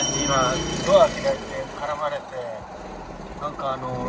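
A man talking in Japanese inside a car's cabin. A short, high chime rings right at the start and fades within about half a second.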